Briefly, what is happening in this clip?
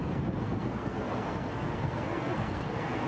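Steady wash of noise from a flooded street in the rain: motorbikes and a bus running through standing water, their wheels splashing, with a faint engine hum underneath.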